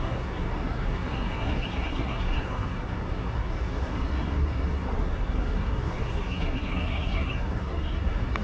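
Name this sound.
creek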